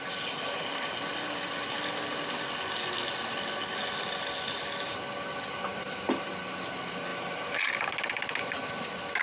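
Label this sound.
pouring fuel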